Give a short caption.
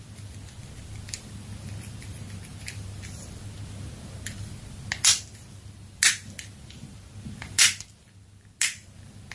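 Plastic buttons on a Fidget Pad controller fidget toy clicking under the fingers: a quick run of about a dozen clicks.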